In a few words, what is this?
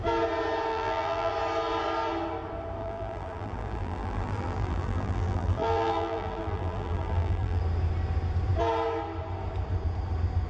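train horn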